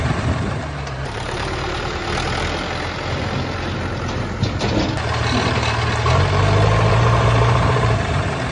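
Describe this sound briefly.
Tractor engine running.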